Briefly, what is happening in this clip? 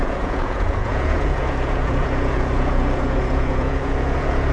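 KTM 390 Adventure's single-cylinder engine running steadily as the bike is ridden along a dirt trail, with a dense low rumble.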